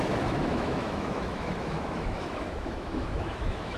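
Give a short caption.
Waves splashing and washing against the rocks of a jetty, with wind buffeting the microphone.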